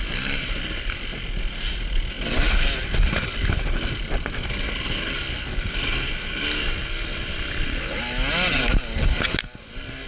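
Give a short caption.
Dirt bike engine revving up and down continually as it is ridden, its pitch rising and falling with the throttle.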